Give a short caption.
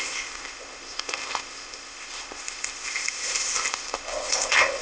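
Leaves rustling and plant stems snapping and tearing as they are picked and pulled by hand: scattered sharp snaps and rustles.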